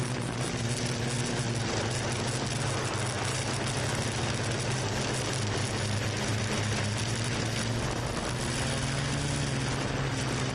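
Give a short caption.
Yuneec Q500 4K quadcopter's electric motors and propellers humming steadily over a rushing noise.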